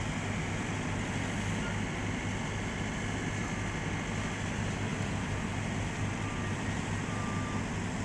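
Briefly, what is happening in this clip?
Diesel engines of an XCMG asphalt paver and the dump truck feeding it running steadily.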